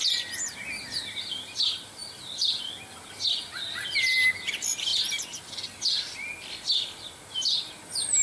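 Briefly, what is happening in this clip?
Small garden songbirds chirping and twittering in quick runs of short high notes.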